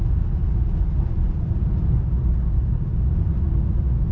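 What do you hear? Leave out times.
Steady low rumble in a Boeing 787-9 flight deck as the airliner rolls out along the runway after touchdown, slowing towards a taxiway turn-off.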